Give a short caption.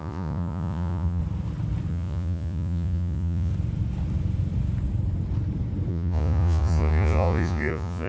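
Steady low rumble of road and engine noise inside a moving vehicle's cabin.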